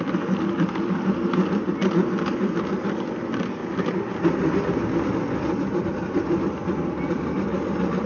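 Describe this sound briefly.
A train running along the track.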